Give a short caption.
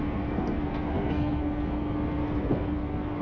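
Cabin noise of a commuter electric train under way: a steady rumble of wheels on rails with a constant low hum.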